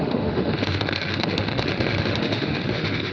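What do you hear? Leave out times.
Wind rushing over the camera microphone on a fast-moving mountain bike.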